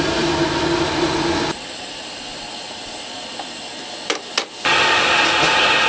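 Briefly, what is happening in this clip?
A motor-driven machine running steadily with a loud hum, changing abruptly in level a few times.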